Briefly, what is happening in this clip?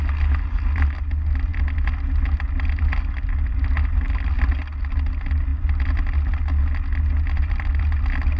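Steady rumble of wind buffeting and tyre vibration picked up by a camera mounted by the front wheel of a bike riding along a grassy track.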